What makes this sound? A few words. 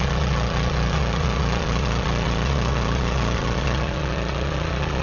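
sawmill engine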